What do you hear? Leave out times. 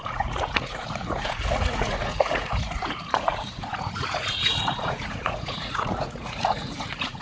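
Feet splashing and squelching through shallow water and soft mud.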